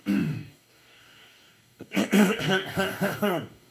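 A man clears his throat briefly, then coughs several times in a row for well over a second in the second half.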